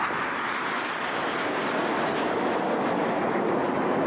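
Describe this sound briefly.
Red Arrows' BAE Hawk jets flying past in formation.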